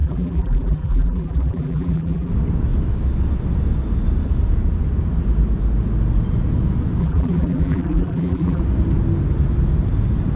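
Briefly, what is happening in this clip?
Wind buffeting the microphone in a steady low rumble, with traffic noise underneath.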